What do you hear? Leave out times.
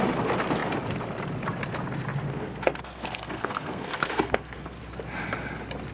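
A horse-drawn buggy rolls up and stops: a rattle and crunch of wheels on dirt, mixed with hoofbeats and scattered knocks.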